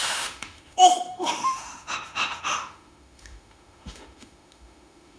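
A whipped-cream aerosol can sprays in one short hiss about half a second long. Then a person's voice makes brief wordless sounds for about two seconds.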